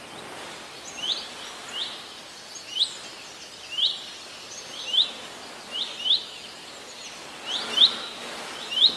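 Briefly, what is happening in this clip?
Birdsong over a steady outdoor hiss.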